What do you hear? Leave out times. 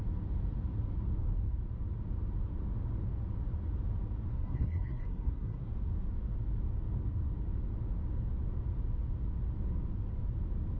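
Car on the move: a steady low road and engine rumble picked up by a dashcam, with a faint steady tone underneath.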